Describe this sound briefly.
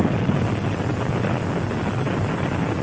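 Space Shuttle Discovery's solid rocket boosters and main engines during ascent: a steady, low, noisy rumble with some crackle early on, slowly getting quieter.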